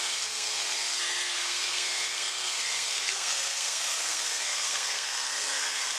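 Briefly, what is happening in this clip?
Electric angle grinder with an abrasive disc grinding a block of monkeypod wood.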